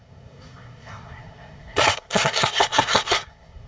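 Airsoft rifle fired in a rapid string of about eight sharp shots lasting a little over a second, starting about two seconds in.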